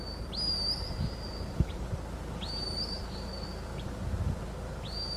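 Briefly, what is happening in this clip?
Shepherd's whistle commands to a working sheepdog: two short rising chirps.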